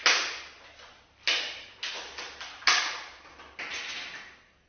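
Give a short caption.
A run of short, sharp crinkling rustles of plastic packaging being handled and torn as a tube of silicone sealant is opened, about seven in all.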